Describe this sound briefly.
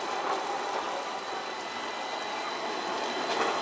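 Modern low-floor tram running on street track, its wheels squealing steadily as it rounds a curve.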